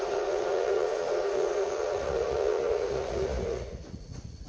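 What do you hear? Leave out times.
Steam locomotive's chime whistle sounding several pitches at once.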